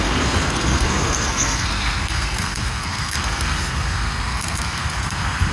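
Wind buffeting the microphone as a steady low rumble, with a scattered handful of sharp clicks and a few faint bird chirps.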